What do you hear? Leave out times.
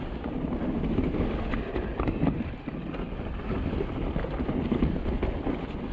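Mountain bike ridden down a trail: a continuous rough rumble of tyres over dirt and stones, rising and falling, with wind on the microphone. A couple of sharp knocks from the bike stand out.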